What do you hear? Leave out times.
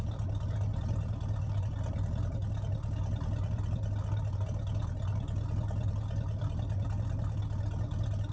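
Chrysler 318 marine small-block V8 in a wooden Chris-Craft runabout idling steadily, heard at the twin transom exhaust outlets, on its first successful run with a new cooling system.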